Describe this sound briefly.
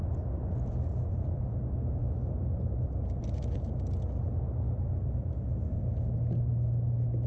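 A hooked sheepshead splashing at the surface beside a kayak.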